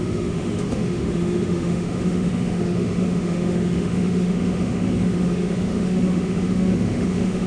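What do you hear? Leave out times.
Speedboat engine running steadily under way.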